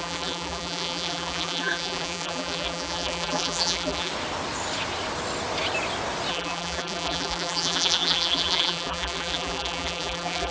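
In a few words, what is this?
songbird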